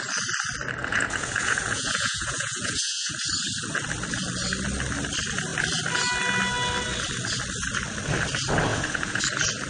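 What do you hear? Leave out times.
Piezoelectric ultrasonic dental handpiece with a margin-finishing tip running steadily against the tooth margins: a constant high buzz over a hiss.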